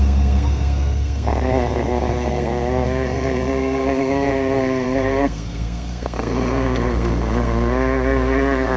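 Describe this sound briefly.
Tiny chihuahua growling.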